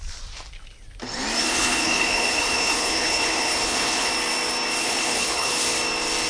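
Pressure washer starting up about a second in, then running at a steady pitch while its foam cannon sprays degreaser foam with a constant hiss.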